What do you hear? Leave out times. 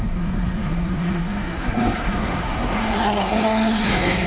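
BMW M3 E92's naturally aspirated 4.0-litre V8 with a modified exhaust, heard from inside the cabin.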